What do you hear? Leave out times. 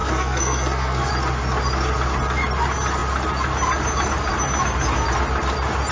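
Diesel engine of heavy earthmoving machinery running steadily under a low drone, with short high squeaks now and then.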